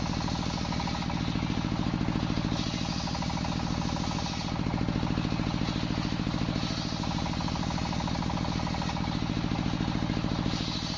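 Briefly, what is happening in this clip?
Engine-driven sawmill circular saw, its large belt-driven blade ripping waru (sea hibiscus) boards. The cutting noise swells and fades over several passes on top of the steady running of the engine.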